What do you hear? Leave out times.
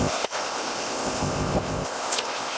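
Storm wind gusting and heavy rain pouring as a loud, dense noise, with gusts buffeting the microphone in low rumbles.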